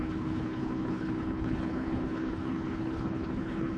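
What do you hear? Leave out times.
Yamaha R15 V2's single-cylinder four-stroke engine running at a steady cruising pitch under way, with wind rush.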